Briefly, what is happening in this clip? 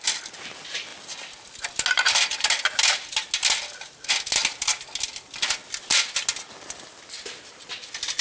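A small pry bar working an old metal exhaust manifold gasket off its studs on the engine: bursts of metal scraping, clicking and rattling, with short pauses between.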